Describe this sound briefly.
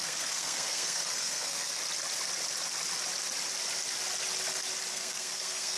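Water splashing steadily into a koi pond, a constant even rush.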